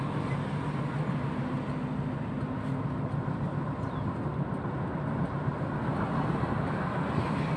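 Steady low engine drone of a heavy vehicle with tyre and road noise, heard from a vehicle driving among LPG tanker trucks. It cuts off abruptly near the end.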